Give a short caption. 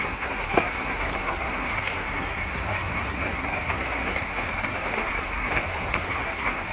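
Steady rain falling, a constant hiss with many small scattered drop ticks.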